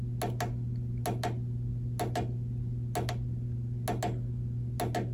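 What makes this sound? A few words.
push button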